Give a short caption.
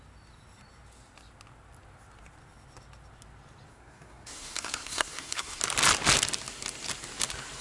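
Clear plastic zip-lock bag of marinated chicken crinkling and rustling as it is handled and opened, with many sharp crackles.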